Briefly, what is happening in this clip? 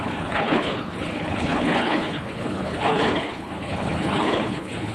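Plastic film washing and recycling line running.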